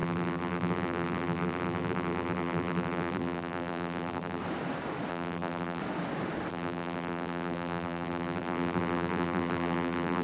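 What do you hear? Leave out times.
A stream rushing steadily over small rocky cascades.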